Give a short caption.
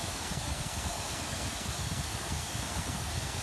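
Fountain jet and its ring of spray nozzles splashing steadily into a reflecting pool, an even, unbroken hiss of falling water.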